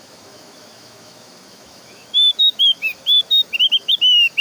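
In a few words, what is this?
white-eye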